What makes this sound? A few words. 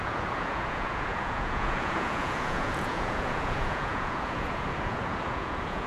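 jet engine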